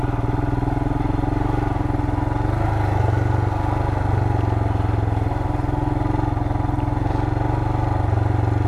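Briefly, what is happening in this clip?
2020 Royal Enfield Himalayan's 411 cc single-cylinder engine running at low speed as the bike is ridden slowly over a dirt trail, its pitch rising and falling gently with the throttle.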